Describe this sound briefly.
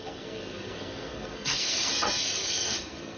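A steel tyre lever clanks against the wheel on a tyre changer a few times with short metallic ringing.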